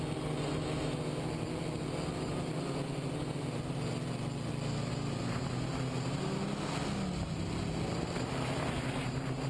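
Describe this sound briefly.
DJI Phantom 1 quadcopter's electric motors and propellers buzzing, heard from the onboard camera: a steady hum whose pitch drops and rises a few times as the motors change speed, with a few bursts of rushing wind noise.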